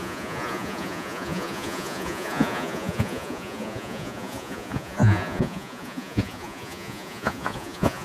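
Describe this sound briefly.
Small rainforest creek trickling steadily over rocks, with scattered footsteps and knocks on wet stones and brushing through ferns as someone walks along the creek bed.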